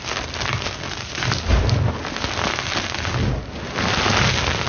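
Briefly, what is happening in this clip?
Hands crushing and crumbling flaky, citric-acid-dyed gym chalk: a dense, dry crunching of many small breaks, with crumbs and powder falling back onto the pile.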